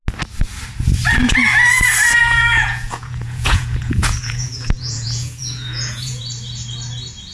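A rooster crowing once, starting about a second in and lasting about two seconds, with a few sharp thumps around it. Then a small bird gives a quick series of high chirps.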